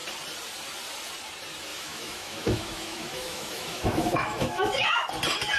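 A vacuum cleaner running with a steady hiss. There is a single knock about two and a half seconds in, then clatter and excited voices over the last two seconds.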